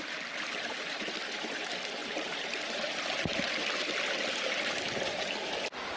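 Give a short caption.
Stream water running steadily over rocks, an even rush with a few faint clicks.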